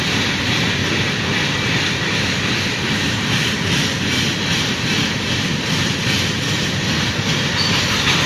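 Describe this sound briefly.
Freight train's hopper cars rolling past.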